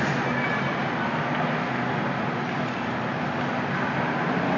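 Airport terminal ambience: a steady low mechanical hum under an even wash of hall noise, with no distinct events.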